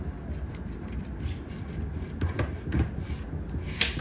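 A coin scraping the silver coating off a paper scratch-off lottery ticket: a run of short, scratchy strokes, with one sharper stroke near the end.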